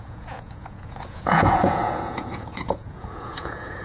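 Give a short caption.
Plastic clicking and scraping as the plastic dome of an LED bulb is twisted and pried against its housing with a thin tool.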